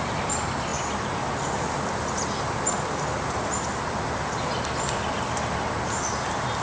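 Outdoor ambience: a steady low background noise with short, high-pitched chirps from a small bird or insect repeating irregularly, roughly once or twice a second.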